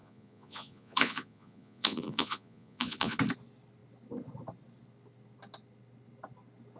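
Typing on a computer keyboard: a quick run of keystrokes about one to three and a half seconds in, then a few single clicks spaced out through the rest.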